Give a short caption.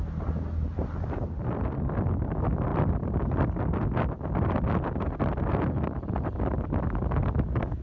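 Wind buffeting the microphone on a sailing boat at sea, over the wash of the water.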